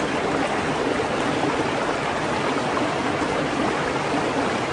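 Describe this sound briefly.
Ocean surf as a continuous rush of water, an even, unbroken wash with no separate swells of individual waves.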